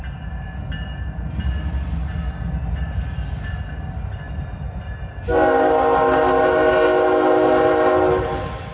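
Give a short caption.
Air horn of a Union Pacific GE C45AH (ES44AH) GEVO locomotive sounding over the low rumble of the passing freight train: two long blasts and a short one.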